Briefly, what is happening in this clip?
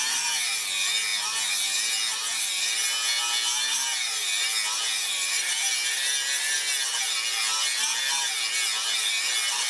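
Handheld angle grinder with a flap disc grinding a steel knife blade.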